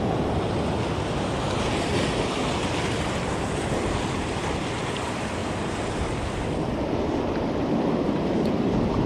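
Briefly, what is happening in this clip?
Ocean surf washing steadily over and around coastal rocks, with wind buffeting the microphone.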